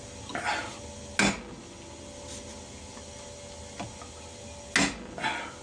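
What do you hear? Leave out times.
Hammer blows driving a flat blade into the seam of a plastic laptop charger case held in a vise, to split the case apart.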